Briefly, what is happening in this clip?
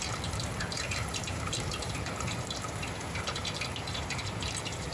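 Floured fish pieces deep-frying in oil in an enamel pot on a camp stove: a steady sizzle with constant fine crackling.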